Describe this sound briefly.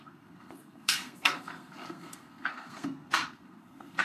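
Hockey sticks knocking on a concrete floor during stick-handling play.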